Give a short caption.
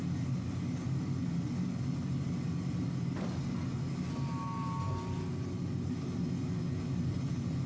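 Forging press running with a steady, heavy drone while it presses a red-hot chisel blank.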